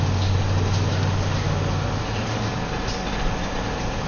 Pavshinskiy bulvar, Krasnogorsk, Moscow oblast, Russia - Hot weather in Moscow area. Street sounds, noises. Construction worker speaking on the phone
Recorded on Sony PCM A-10